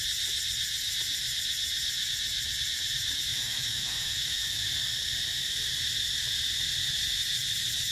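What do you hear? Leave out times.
Steady high-pitched chorus of insects, a continuous shrill buzz with a fast pulse, over a low rumble.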